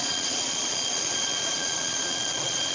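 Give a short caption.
eep ZSH 30 cylinder screw chipper running loudly, its screw drawing in sawmill offcut boards and chipping them into coarse chips, with a continuous dense machine noise.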